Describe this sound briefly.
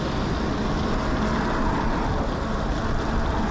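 Riding an e-bike on a wet road: steady wind and tyre noise with a faint constant hum.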